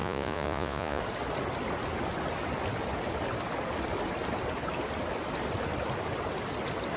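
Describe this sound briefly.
A small rocky mountain creek rushing steadily through riffles and over stones, running high with rain and snowmelt.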